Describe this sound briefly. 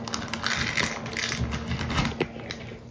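A cat crunching dry kibble from a ceramic bowl: a steady run of small crackly crunches.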